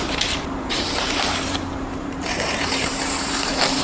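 Freshly sharpened 440C knife blade slicing through a sheet of glossy magazine paper: soft hissing paper rustles in three strokes, with a small tick about half a second in. The paper cuts cleanly, the sign of a sharp edge.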